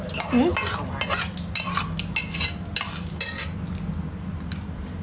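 Metal cutlery clinking and scraping against dishes, a run of quick clinks for the first three seconds or so, then quieter, over a steady low hum.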